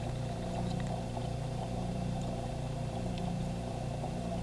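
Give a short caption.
Aquarium filter running: a faint, steady low hum with a light trickle of water and a few small ticks.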